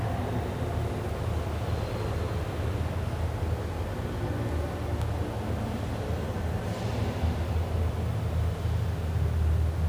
Hepworth Wakefield, West Yorkshire, UK - Hepworth reverberations 2
Another blurred conversation and distant ambient reverb in the Hepworth Wakefield.
(rec. zoom H4n)
6 February, ~16:00